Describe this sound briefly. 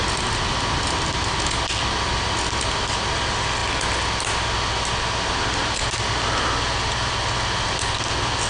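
A pencil being sharpened by hand with a folding multitool's blade: faint, sparse clicks and scrapes as wood is shaved off, spread irregularly over a low steady hum.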